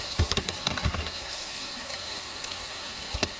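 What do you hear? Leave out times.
Typing on a computer keyboard.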